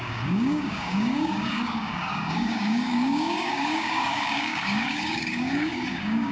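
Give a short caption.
Drift cars sliding in tandem: an engine revving up and dropping back over and over as the throttle is worked, over the hiss of sliding, squealing tyres.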